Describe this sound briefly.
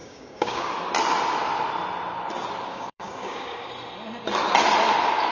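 Frontenis rubber ball struck by strung racquets and slapping off the frontón walls during a rally.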